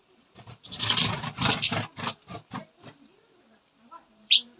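Rustling and crackling with a run of sharp ticks that thin out after a couple of seconds: a European goldfinch tugging and pecking at plant seed heads. Near the end a bird gives a single short high chirp.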